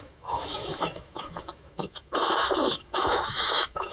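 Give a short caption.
Close-up slurping as a spoonful of kimchi fried rice trailing strands of kimchi is sucked into the mouth.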